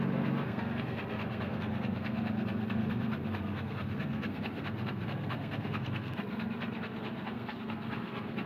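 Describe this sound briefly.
Crushed ice and salt rattling steadily inside a cloth-wrapped ziploc bag as it is shaken to freeze the milk into ice cream, over a low steady hum.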